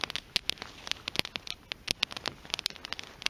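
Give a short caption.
Fire of split green western red cedar heartwood crackling with dense, irregular sharp pops that come in waves of heavier crackling.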